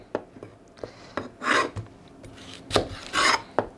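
Chef's knife cutting through fennel bulb quarters on a plastic cutting board: several short knocks of the blade on the board and two longer slicing strokes through the bulb.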